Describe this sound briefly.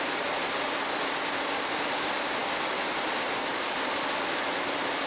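Steady, even hiss with a faint low hum underneath, with no rhythm or clicks.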